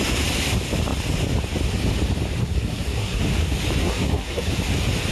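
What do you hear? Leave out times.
Sea surf breaking and washing over a rocky seawall, with heavy wind buffeting the microphone in a steady, gusting rumble.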